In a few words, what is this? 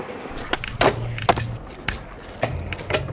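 skateboard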